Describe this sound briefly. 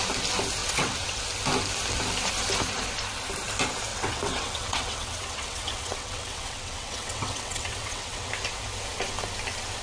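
Marinated chicken strips deep-frying in hot oil in a kadai: a steady sizzle with many small pops and crackles as a metal spider ladle stirs the pieces.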